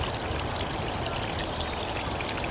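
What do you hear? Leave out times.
A small brook running steadily, the water's babble an even rush.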